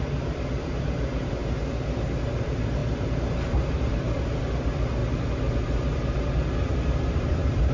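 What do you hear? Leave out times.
A WMATA 7000-series Metro railcar running between stations, heard from inside.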